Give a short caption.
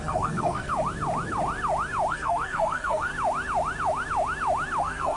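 Vehicle siren in a fast yelp.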